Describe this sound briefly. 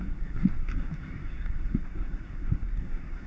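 Rossignol Sin 7 skis sliding and scraping over snow, with wind rumbling on the camera microphone and frequent knocks as the body-worn camera is jostled.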